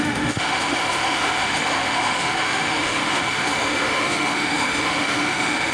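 Metal lathe running, its tool turning down a steel shaft: a steady machine hum with a high, even whine that sets in under half a second in.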